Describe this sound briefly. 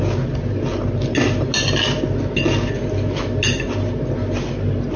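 Steel knife and fork clinking and scraping against a glass plate.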